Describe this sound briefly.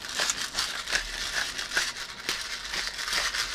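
A Kirkland black pepper grinder being twisted steadily, cracking peppercorns in a continuous fine crackle, with a couple of low knocks from handling the grinder.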